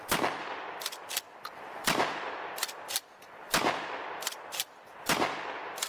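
Franchi pump-action 12-gauge shotgun fired four times, about a second and a half apart. After each shot comes a pair of short mechanical clacks as the slide is racked back and forward to chamber the next shell.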